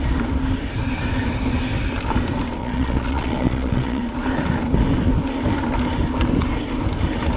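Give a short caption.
Mountain bike rolling along a dirt trail: wind buffeting the microphone over the noise of knobby tyres on dirt, with scattered clicks and rattles from the bike.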